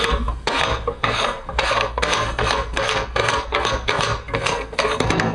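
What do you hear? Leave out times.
Metal meat grinder running steadily with a low hum as it grinds jelly candy.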